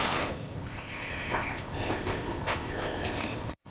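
Workbench handling noise: a short scrape at the start, then a few faint clicks and taps of tools and wood being handled. The sound cuts out abruptly just before the end.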